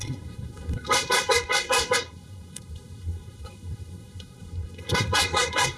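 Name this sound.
car horn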